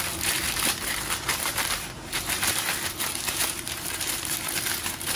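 Plastic zip bag shaken by hand, crinkling and rustling without a break, with raw beef strips being tossed inside it to coat them in cornstarch.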